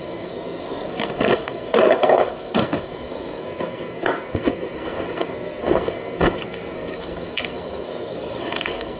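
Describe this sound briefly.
Small metal clicks, clinks and taps of a hand rivet-nut tool's threaded die and mandrel being unscrewed and swapped, with parts set down in its plastic case. The taps come singly and scattered.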